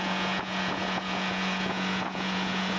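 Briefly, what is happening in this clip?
Yamaha 130 hp four-stroke outboard driving a planing boat.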